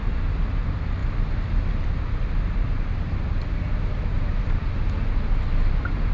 中山區成功里, Taipei City - In the square outside the station
In the square outside the station, Traffic Sound
Binaural recordings
Zoom H4n+ Soundman OKM II